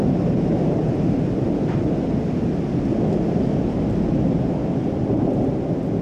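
Thunderstorm: a steady low rumble of rolling thunder with rain falling.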